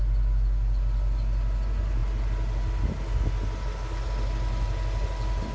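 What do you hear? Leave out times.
1978 Ford F-150 pickup driving slowly, its engine running with a steady low drone, heard from inside the cab.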